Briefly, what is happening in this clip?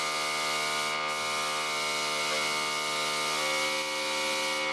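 Air compressor motor running with a steady buzzing hum, under the hiss of air from a paint spray gun; the hiss drops out briefly several times as the trigger is let go between strokes.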